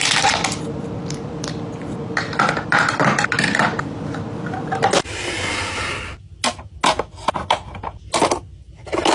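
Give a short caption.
Small hard plastic toy pieces clicking and clattering as hands handle them: clusters of rapid clicks.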